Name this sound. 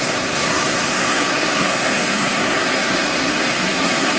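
sander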